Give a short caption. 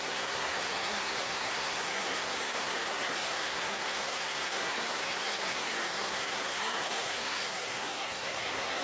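O-gauge model passenger train running past on three-rail track.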